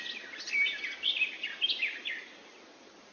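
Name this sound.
birds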